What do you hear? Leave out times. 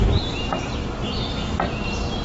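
Knife slicing an onion on a stone cutting board.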